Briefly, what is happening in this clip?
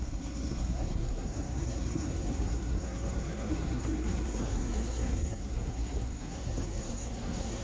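Miss Geico offshore powerboat's turbine engines starting up.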